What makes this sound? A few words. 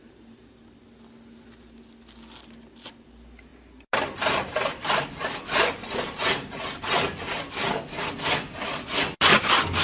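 hand saw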